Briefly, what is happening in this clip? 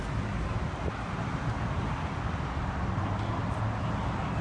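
Diesel bus engine idling with a steady low rumble, mixed with wind buffeting the microphone.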